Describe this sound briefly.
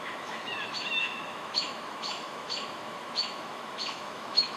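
Wild birdsong.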